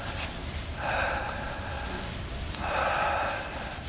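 A man making three breathy hissing sounds with his mouth, each lasting about a second, with short pauses between them.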